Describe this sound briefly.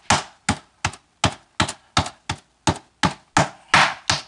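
Smooth face of a metal meat mallet striking a chicken breast wrapped in plastic wrap on a plastic cutting board, flattening it into a cutlet.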